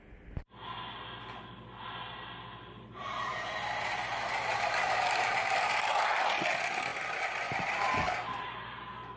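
Motorized 2009 Toy State Road Rippers Wheels Are Wild toy truck driving on a tile floor: its small electric motor and plastic gears whir and its plastic wheels scrape along. The sound starts about three seconds in, grows louder as the truck comes close to the microphone, then fades.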